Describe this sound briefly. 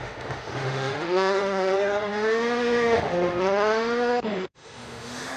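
Rally1 cars' turbocharged four-cylinder engines revving hard at full attack, the pitch climbing and dropping again and again through gear changes and lifts.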